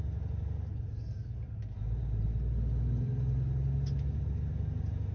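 Semi truck's diesel engine running with a steady low drone over road rumble, heard from inside the cab; it gets louder about one and a half seconds in.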